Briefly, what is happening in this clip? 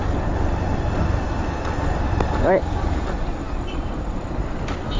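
Motorcycle ride on a road: steady wind rumble on the microphone over the running engine.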